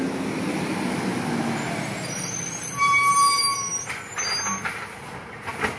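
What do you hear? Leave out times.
Automated side-loader garbage truck.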